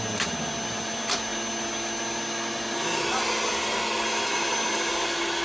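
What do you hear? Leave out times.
Mini 3D-printed Thunderbolt 1003 siren blown by an air-mattress pump.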